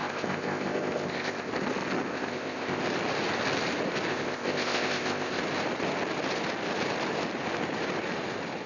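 Strong wind buffeting the microphone, a steady rushing noise that fades out about a second before the end.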